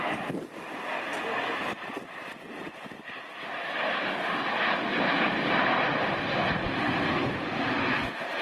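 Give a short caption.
Boeing 747 Dreamlifter's four turbofan engines running with a loud, steady jet roar as the freighter rolls along the runway.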